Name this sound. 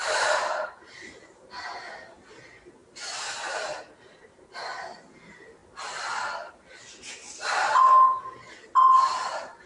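breathing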